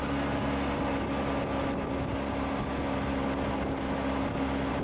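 Golf cart driving at a steady speed, its motor giving an even hum over road and wind noise.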